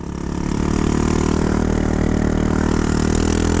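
Straight-piped GY6 150cc four-stroke scooter engine in a Honda Ruckus, picking up revs over the first second and then running steadily.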